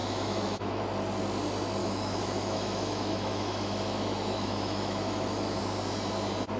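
Bench polishing motor running steadily with a constant hum and hiss as a watch case is buffed against its spinning wheel. The sound breaks off for an instant twice, about half a second in and near the end.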